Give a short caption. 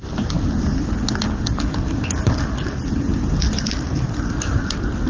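Firewood logs burning in a fire pit, crackling: a steady low rush of flame with frequent sharp pops and snaps.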